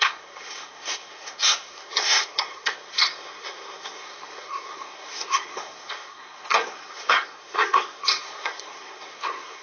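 Irregular metallic clinks, taps and knocks as a steel control arm, its new bushing and metal insert, and hand tools are handled and knocked against each other and a vise.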